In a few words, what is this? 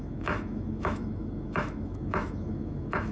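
knife chopping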